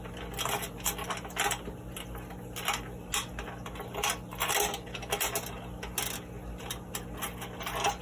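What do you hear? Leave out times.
Small metal hanging chains and hooks clicking and rattling against a GE LED grow-light fixture as they are hooked onto its ends. The clicks are irregular and light.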